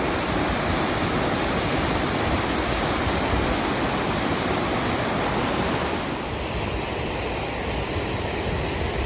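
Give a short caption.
Fast mountain river rushing over rocks and rapids: a steady, even rush of white water.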